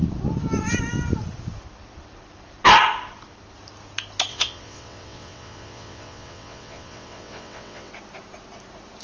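Cat growling low, rising briefly into a wavering yowl, then one sudden, very loud sharp cry about two and a half seconds in as the cat and husky puppy face off. A few light clicks follow later.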